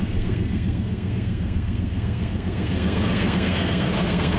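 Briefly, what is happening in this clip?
Freight train wagons running past.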